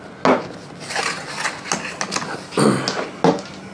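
Metal sockets and an aluminum socket rail handled on a countertop: a sharp knock about half a second in, then scattered clicks and clacks.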